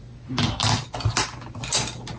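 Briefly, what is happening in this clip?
Scattered light clicks and taps of colored pencils and art supplies being handled and set down on a desk and cutting mat.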